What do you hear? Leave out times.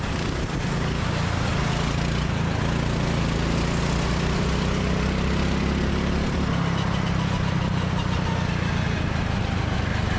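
Go-kart engine heard onboard at racing speed, its pitch climbing and falling again and again as the throttle opens and closes through the corners, over steady wind and tyre noise.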